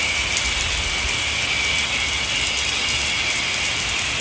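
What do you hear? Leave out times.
Cicadas droning in a steady high-pitched buzz.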